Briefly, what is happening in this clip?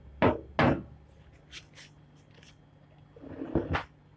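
A few short knocks and rustles.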